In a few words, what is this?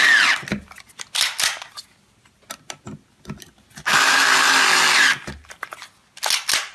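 cordless screwdriver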